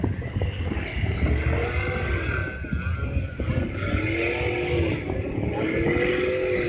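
An off-road truck's engine revs again and again, its pitch climbing and then dropping about four times, over a steady low rumble.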